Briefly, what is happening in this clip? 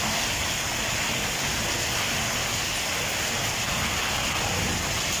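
Steady rain falling, an even hiss that does not let up.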